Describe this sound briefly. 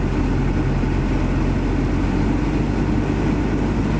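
Kobelco SK200 excavator's diesel engine running steadily.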